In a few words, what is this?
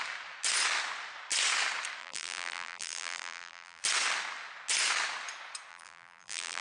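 rifle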